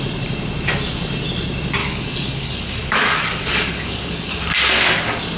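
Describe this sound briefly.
Sharp metallic clinks and knocks as a sheet-steel strip is handled and marked on a steel workbench.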